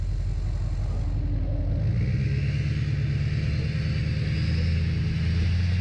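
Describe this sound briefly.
LLY Duramax 6.6 L turbo-diesel V8 heard at the tailpipe, running steadily at idle.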